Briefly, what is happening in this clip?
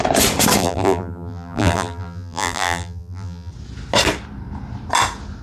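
Small containers and packaging handled on a tabletop.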